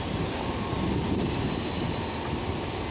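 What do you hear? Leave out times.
DD51 diesel-hydraulic locomotive idling at a standstill, a steady low rumble.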